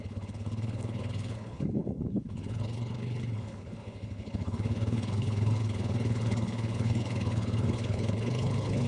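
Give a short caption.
ATV (quad bike) engine running as the quads work through a deep river ford and one is brought out of the water.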